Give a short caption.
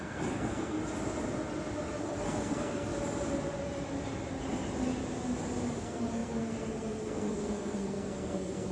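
An 81-540.3K metro train pulls into the platform.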